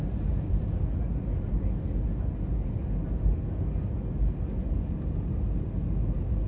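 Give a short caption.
Steady low cabin noise of a jet airliner on final approach, heard from a window seat: the engines and the airflow over the fuselage make an even rumble, heaviest in the low end, that does not change.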